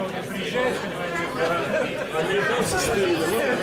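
Chatter of a crowd of people in many overlapping, indistinct conversations in a conference room.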